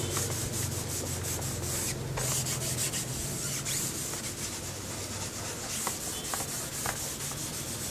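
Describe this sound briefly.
Steady rubbing and scratching handling noise, dotted throughout with many small clicks.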